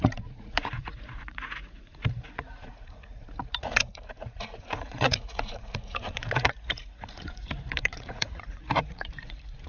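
Water splashing and sloshing in a swimmer's pool, with many short, irregular splashes, as from swimming strokes.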